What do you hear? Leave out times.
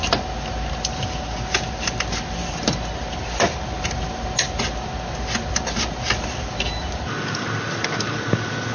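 Plastic retaining clips and the inner window frame of an RV door clicking and snapping at irregular intervals as the frame is pried loose from the outer frame. The clicks come thickest just before the frame comes free, over a steady hum.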